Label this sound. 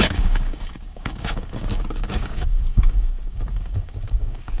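dog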